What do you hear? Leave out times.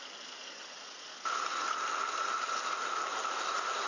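Wheels of a Gauge 1 live-steam model train rattling and clicking along the track, heard from a camera riding in an open wagon.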